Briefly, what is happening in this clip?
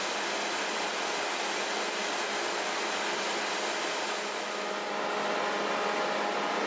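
Fan-type snowmaking guns blowing snow: a steady, loud rushing hiss with faint steady whining tones, its tone shifting from shot to shot.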